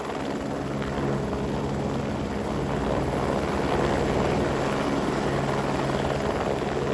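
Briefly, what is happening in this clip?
Airbus AS350 B3 Esquilo helicopter running steadily, its turbine and rotor giving a continuous hum with a broad whooshing noise over it.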